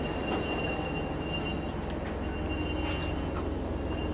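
A hand bell shaken steadily as the boarding signal before the train departs, ringing with pulsing high tones. Under it is the low steady hum of the idling KiHa 40/47 diesel railcar.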